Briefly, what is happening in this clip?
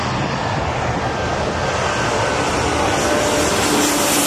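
Jet airliner coming in low on final approach: the steady noise of its turbofan engines grows gradually louder as it nears.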